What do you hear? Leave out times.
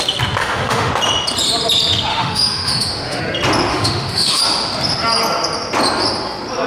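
Live indoor basketball game: a basketball bouncing on a hardwood gym floor, sneakers squeaking in short high chirps, and players' voices calling out, all echoing in a large gym.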